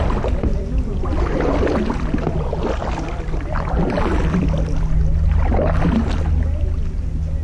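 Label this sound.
kayak paddle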